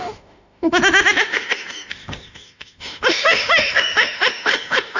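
Laughter: quick, high-pitched giggling in two bursts, the second starting about three seconds in.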